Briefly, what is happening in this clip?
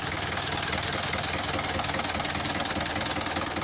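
Isuzu 4BA1 four-cylinder diesel engine idling steadily.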